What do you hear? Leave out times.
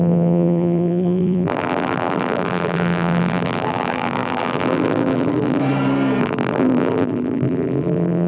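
Mazda FD3S RX-7's twin-rotor rotary engine on a hard lap, its pitch climbing under acceleration and dropping under braking, over and over.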